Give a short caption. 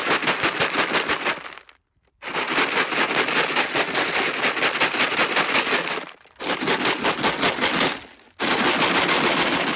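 Jug of rocks shaken hard.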